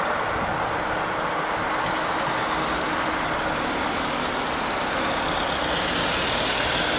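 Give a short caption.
Road traffic at a level crossing: car and van engines running as vehicles pull away across the tracks.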